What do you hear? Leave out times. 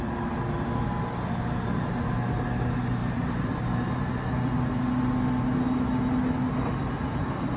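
Train running along the track, heard from inside the rear cab: a steady rumble of wheels on rail under a drive hum that shifts in pitch.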